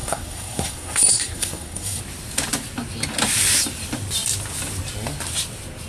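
Handling noises around a laser printer: scattered clicks and knocks, with a sharp, briefly ringing clatter about a second in. Near the middle comes a rustle of paper as printed sheets are pulled from the output tray, all over a low steady hum.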